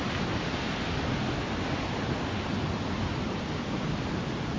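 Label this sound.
stream rapids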